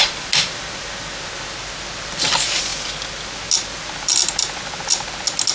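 Small metal-and-plastic clicks from alligator-clip leads and snap-together circuit kit parts being handled: two sharp clicks at the start, a brief soft rustle, then a scatter of light clicks in the last two seconds.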